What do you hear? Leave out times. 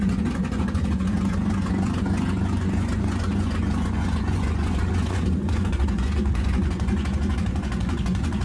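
1994 Carrera 235 Viper boat's sterndrive engine idling steadily on its trailer, run out of the water on a garden-hose water supply.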